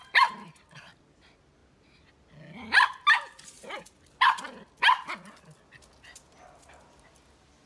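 Small dog barking at a cobra: two barks at the start, then a run of about five more from about three seconds in, stopping after five and a half seconds.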